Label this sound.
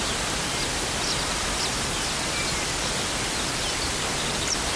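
birds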